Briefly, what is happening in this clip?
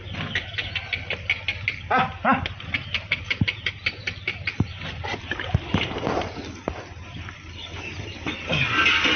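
Water buffalo yard sounds: soft clicks.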